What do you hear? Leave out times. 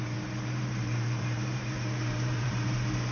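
Aircraft engines running on the ramp.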